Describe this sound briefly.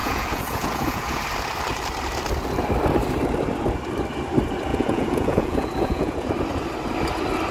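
Road and wind noise of a car driving alongside a freight train led by diesel locomotives.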